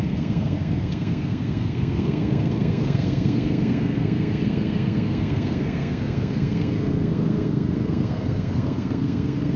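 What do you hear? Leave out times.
Engines of a large column of motorcycles running together at riding speed: a steady, loud drone whose pitch wavers as riders ease on and off the throttle.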